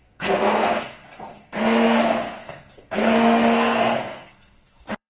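Hand-held immersion blender running in three pulses of about a second each, blending milk, ice cream and Nutella into a milkshake in a tall beaker.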